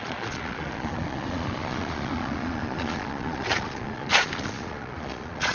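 A car driving past on the road, its running and tyre noise swelling and then easing off. Three sharp clicks sound in the second half, the loudest a little past halfway.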